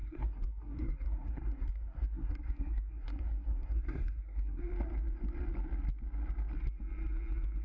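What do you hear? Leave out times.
Wind rush and rolling noise from a racing bicycle ridden fast, picked up by a camera mounted on the bike: a steady hum over a heavy low rumble, with many small rattles and clicks.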